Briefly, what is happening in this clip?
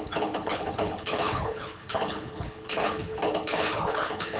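A flat metal spatula scraping and stirring onions and peanuts frying in a kadai. The strokes are irregular, and each scrape sets the pan ringing faintly.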